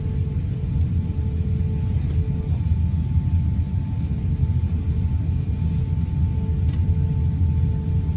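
Steady low rumble in the cabin of an Airbus A350-900 taxiing onto the runway, with a faint steady hum above it.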